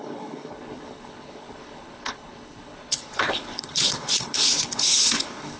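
Scattered clicks and taps of a computer keyboard and mouse, a single one and then a quick cluster, over a low steady hum.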